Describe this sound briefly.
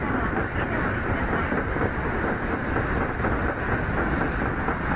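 Osaka Metro Sennichimae Line subway train running through a tunnel, heard from inside the leading car: a steady rumble of wheels and running gear on the rails.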